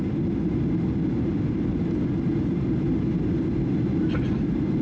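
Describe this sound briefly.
Cabin noise inside a Boeing 737-800 in descent, heard by the wing: a steady low rumble of engines and rushing air.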